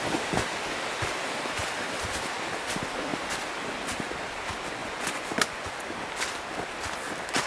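Footsteps crunching and rustling through dry leaf litter on a forest trail, irregular steps over a steady outdoor hiss.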